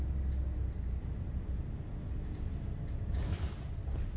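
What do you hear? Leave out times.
Scania L113CRL low-floor city bus running, with a steady low engine rumble that swells and eases.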